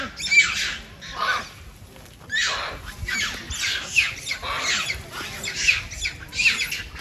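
A monkey's shrill distress screams in quick succession, about two a second, with a short lull about one and a half seconds in: the cries of prey being caught and eaten alive by Komodo dragons.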